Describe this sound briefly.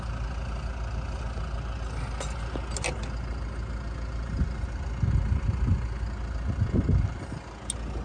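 Massey Ferguson 5S.145 tractor engine idling steadily.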